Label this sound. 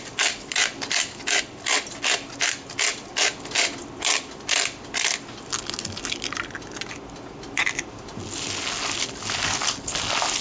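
pepper grinder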